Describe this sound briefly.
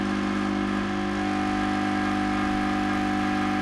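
Profitec Go espresso machine's vibratory pump buzzing steadily as it pushes water through the puck during an espresso shot.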